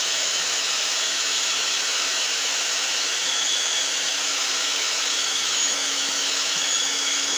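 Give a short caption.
Handheld electric mixer with twin beaters whipping meringue (egg whites with icing sugar) in a plastic bowl, running steadily with a high motor whine, beating toward stiff peaks.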